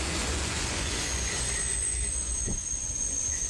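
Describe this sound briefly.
Electric-hauled passenger train passing at speed.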